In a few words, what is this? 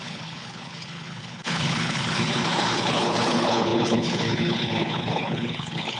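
lawn mower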